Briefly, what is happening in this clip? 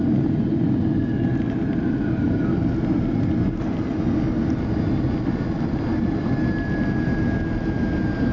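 Inside the cabin of a Boeing 767-300ER rolling out on the runway just after landing.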